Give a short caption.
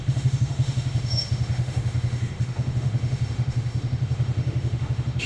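Street traffic.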